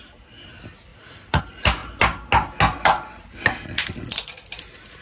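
Screwdriver knocking and prying at a small part clamped in a bench vise: about six sharp knocks, roughly three a second, starting about one and a half seconds in, then scraping and cracking.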